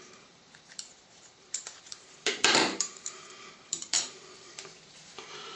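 Scissors snipping PTFE thread-seal tape free of its roll, a few short sharp cuts and clicks, the loudest about two and a half seconds in, with light taps of the scissors and small metal parts being handled and set down.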